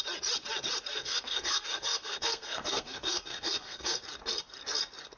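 Hand meat saw, a steel-framed bow saw, sawing down through the bone of a beef short loin with steady back-and-forth strokes, several a second.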